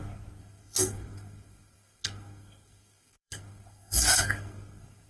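A person biting and chewing watermelon close to the microphone: a handful of separate crisp, wet crunches, the loudest and longest about four seconds in.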